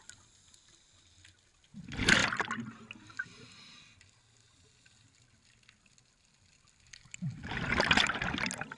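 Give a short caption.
Underwater sound as picked up by a camera in its housing.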